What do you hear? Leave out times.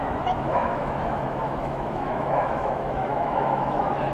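A dog barking and yipping among the chatter of a crowded indoor hall, with a steady low hum underneath.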